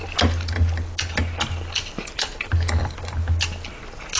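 Metal chopsticks clicking as food is picked up from the dishes: short, sharp, irregular clicks, a few a second, over a low hum.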